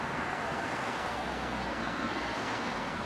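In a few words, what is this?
vehicle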